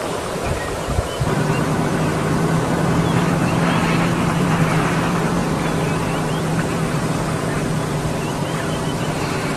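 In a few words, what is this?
vehicle engine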